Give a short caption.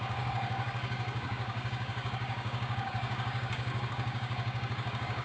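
Motorcycle engine idling steadily with an even, unchanging beat.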